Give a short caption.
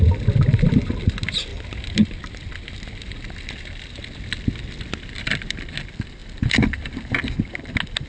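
Underwater sound picked up through a camera housing during a freedive: muffled water rush and bubbling from the diver's finning, swelling and fading, with scattered clicks and knocks.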